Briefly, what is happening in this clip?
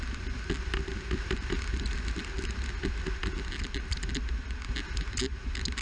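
Steady wind rush and road noise from a car driving at road speed, picked up by a camera mounted outside on its hood.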